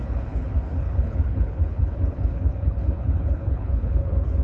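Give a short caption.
Electric tram running along its track, with a heavy, steady rumble from the wheels and running gear.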